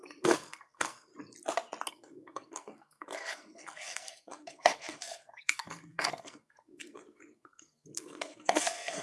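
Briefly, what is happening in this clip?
Close-miked chewing of food eaten by the spoonful.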